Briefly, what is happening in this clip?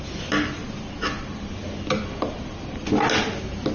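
Irregular small clicks and taps, about ten of them, from a screwdriver and wire ends being worked into the screw terminals of an L298N motor driver board.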